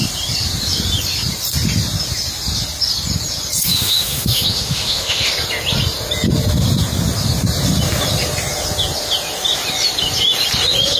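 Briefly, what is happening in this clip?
Many small birds chirping and singing in the background.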